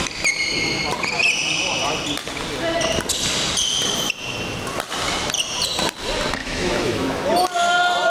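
Badminton doubles rally: sharp racket strikes on the shuttlecock and sneakers squeaking briefly on the court floor, with voices of players and onlookers echoing in a large hall. Near the end one long call is held for about two seconds.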